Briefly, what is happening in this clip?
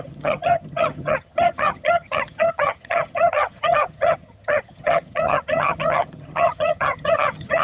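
Two beagle pups baying while trailing a rabbit scent.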